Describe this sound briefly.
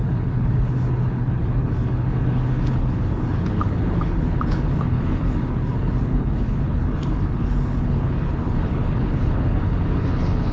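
Steady driving noise from a 2024 Audi A3 Sportback 1.5 TFSI, a four-cylinder turbo petrol, on a motorway: an even low rumble of engine, tyres and wind, with a few faint ticks.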